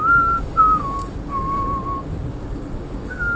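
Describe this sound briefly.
A person whistling a tune in short phrases of a few wavering notes, over the steady road noise of a moving car.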